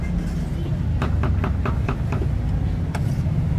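Cleaver chopping boiled meat on a thick round wooden chopping block: a quick run of about six strikes, some five a second, near the middle, then one more a moment later, over a steady low rumble.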